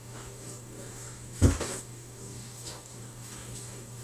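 A single sharp knock about one and a half seconds in, with a lighter click near the start and a few faint ticks, over a steady low electrical hum.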